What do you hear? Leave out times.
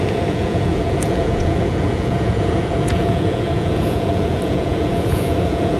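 Hotel room air conditioner running: a steady fan rumble with a constant mid-pitched hum, picked up through its casing by a camera resting on top of the unit.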